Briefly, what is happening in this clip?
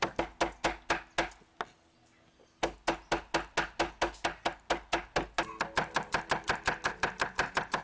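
Large kitchen knife chopping red chillies and shallots on a thick round wooden chopping board.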